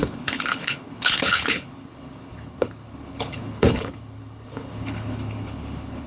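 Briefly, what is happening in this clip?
Small plastic pill bottles being flipped and landing on each other and on a hardback book: irregular sharp plastic clicks and clatters, some single and some in quick clusters of two or three.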